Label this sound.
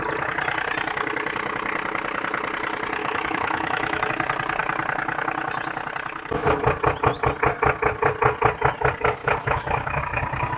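tractor engine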